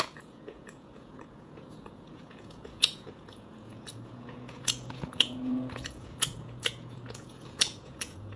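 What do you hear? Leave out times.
Close-miked biting and chewing of dry white edible clay: scattered crisp crunches and clicks, with a few louder bites standing out.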